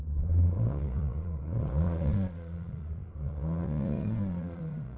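Car engine revved in park, its pitch rising and falling back several times.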